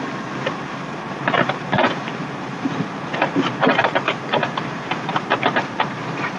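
Irregular clusters of sharp clicks and taps over a faint steady background, loudest about one and a half to two seconds in and again around four seconds.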